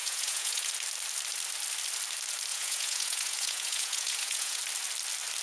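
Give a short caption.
Steady thunderstorm rain, a dense hiss of many fine drop clicks.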